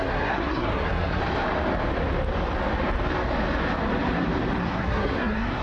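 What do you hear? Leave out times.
CFM56 jet engines of a Boeing 737-800 running at takeoff power during the takeoff roll.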